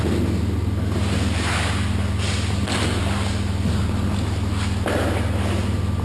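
Soft rustles and light thumps of people settling on a gym mat and handling sparring gear, with two short sharp knocks about two and a half and four and a half seconds in, over a steady low hum.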